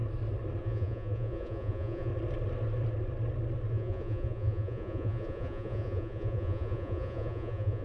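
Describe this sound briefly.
Steady low wind rumble and tyre noise from a road bike rolling along a paved path, picked up by a camera on the handlebars.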